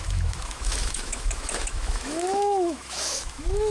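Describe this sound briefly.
Frogs frying in hot oil in a wok over an open wood fire: a steady sizzle with many small crackles, over a low rumble.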